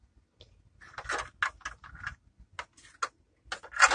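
A run of short, irregular clicks and rustles from things being handled at close range, starting about a second in after a near-silent moment.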